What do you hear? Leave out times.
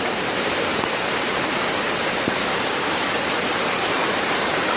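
Steady hiss of rain falling on wet pavement and mud.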